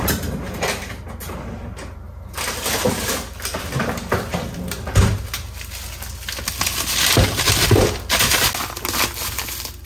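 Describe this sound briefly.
Plastic packaging crinkling and rustling as a bag of frozen beef patties is handled, with scattered clicks and a few sharp knocks.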